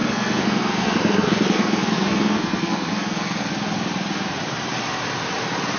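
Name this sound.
motorbike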